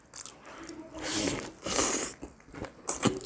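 Close-up chewing and biting into a Zinger-style fried chicken burger, with bursts of crunching, the loudest about halfway through.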